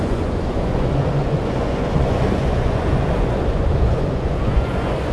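Surf breaking and wind buffeting the microphone, with the low steady drone of a boat's engines running underneath.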